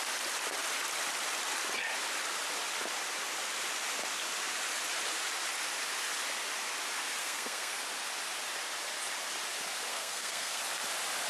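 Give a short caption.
Rushing water from a stream, a steady even rush.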